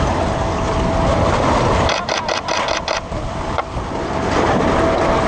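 A camera shutter firing a rapid burst of about seven frames in about a second, then one more single shot, over steady outdoor background noise.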